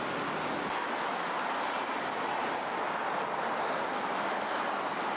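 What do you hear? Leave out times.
Road traffic passing: lorries, vans and cars driving by, a steady mix of engine and tyre noise.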